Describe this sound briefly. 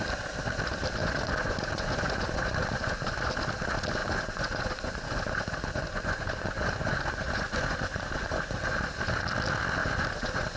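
Wind rushing and buffeting over a helmet camera's microphone while a BMW F800GS motorcycle rides at road speed, its parallel-twin engine running steadily underneath the wind noise.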